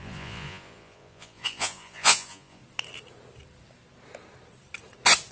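Aerosol spray-paint can giving short spritzes onto a pistol slide: two quick bursts about one and a half seconds in and two more about five seconds in.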